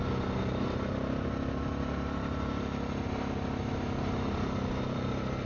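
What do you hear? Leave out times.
ATV engine running steadily while riding along a gravel trail.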